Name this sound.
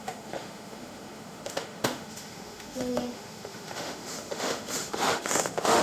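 spatula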